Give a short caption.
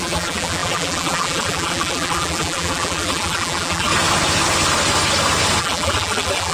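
Steady rush of water in a canal lock.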